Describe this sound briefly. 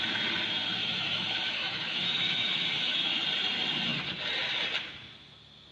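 Cordless drill running steadily as it drills into a sliding door's metal frame.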